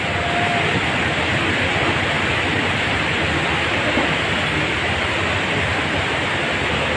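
Steady, loud rush of water: floodwater running fast through a street during heavy rain.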